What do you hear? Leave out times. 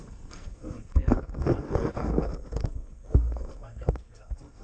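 Handling noise of a camera being picked up, carried and set down: heavy low thumps and knocks.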